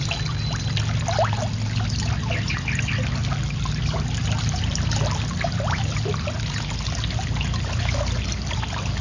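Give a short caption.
Many farmed frogs feeding on floating pellets in shallow water: a dense, irregular patter of small splashes and snaps, with a low steady hum underneath.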